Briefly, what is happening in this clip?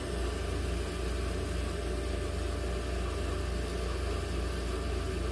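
High-output J2Fab 300 A alternator spinning on a bench test stand under heavy electrical load, about 180 to 220 amps, with a steady low drone from the drive.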